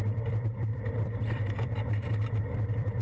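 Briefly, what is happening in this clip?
Loud, steady, muffled rumble of a bicycle rolling over wet pavement, picked up as road vibration by a handlebar-mounted GoPro camera.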